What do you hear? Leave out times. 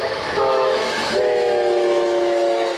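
A freight train carrying highway trailers on flatcars rolls past, its wheels rumbling and clattering over the rails.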